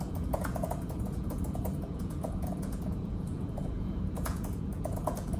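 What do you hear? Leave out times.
Typing on a keyboard: irregular soft key clicks in short runs, over a steady low background hum.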